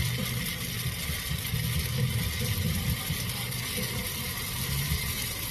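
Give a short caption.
Crab rangoons sizzling as they are laid into hot oil in a cast iron skillet, oil that may be a little too hot.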